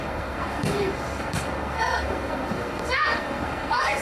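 Boys shouting short, high calls to each other on a football pitch, the loudest about three seconds in. A sharp thud of the ball being kicked comes about a second in.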